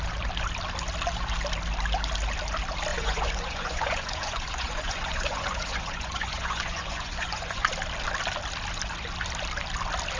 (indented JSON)
{
  "title": "Court-St.-Étienne, Belgique - A small river",
  "date": "2015-10-02 07:30:00",
  "description": "A small river, called Ry Angon.",
  "latitude": "50.65",
  "longitude": "4.59",
  "altitude": "96",
  "timezone": "Europe/Brussels"
}